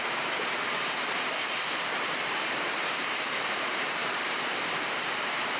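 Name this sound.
water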